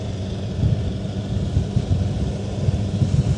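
A BMW S1000XR's inline-four motorcycle engine running while the bike is ridden. The steady engine note drops away a moment in, leaving an uneven low rumble.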